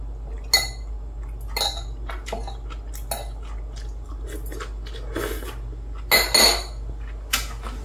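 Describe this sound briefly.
Metal chopsticks and a small glass clinking against ceramic dishes on a wooden table.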